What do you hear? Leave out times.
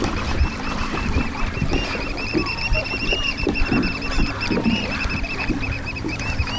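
Black oystercatcher calling.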